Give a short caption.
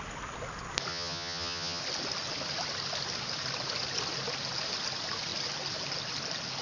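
Shallow, fast-flowing stream of water rushing steadily over its bed.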